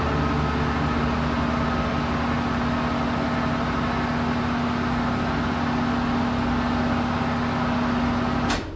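Sicam Falco tyre changer's electric turntable motor running with a steady hum as the clamped wheel rim turns. It stops about eight and a half seconds in.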